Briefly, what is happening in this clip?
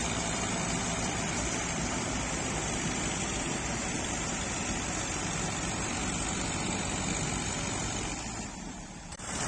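Diesel farm tractor engines running hard under heavy load, straining to pull a brick-laden trolley that they fail to move. The sound changes abruptly a few times.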